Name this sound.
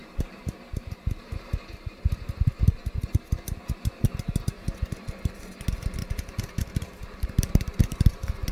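tapping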